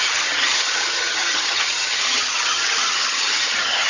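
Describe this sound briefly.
Angle grinder cutting through a rusty steel bar from an old push mower, held in a vise.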